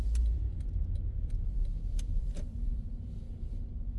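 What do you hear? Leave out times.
Car driving on city streets, heard from inside the cabin.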